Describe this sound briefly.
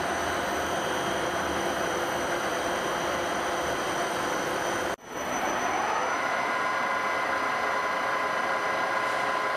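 Ryazan deep hole boring machine running, with the steady whine of its electric drive over general machine noise.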